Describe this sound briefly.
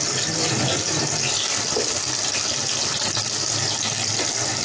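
Sliced onion and cumin frying in hot oil in a pan: a steady sizzle with scattered crackles as the onion browns.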